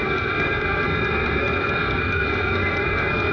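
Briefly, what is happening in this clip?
Vevor diesel air heater running: the steady whine of its blower fan over a combustion hum.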